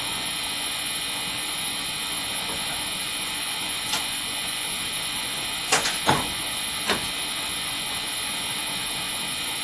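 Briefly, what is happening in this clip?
Steady room tone of a quiet room.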